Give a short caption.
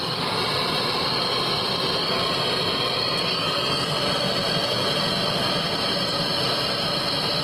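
Handheld gas brazing torch burning with a steady, loud hiss as its flame heats copper refrigerant pipe joints on an air-conditioner compressor.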